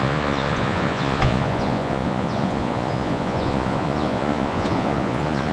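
Steady rushing noise of river water and wind on the microphone, with faint high chirps and a single light click about a second in.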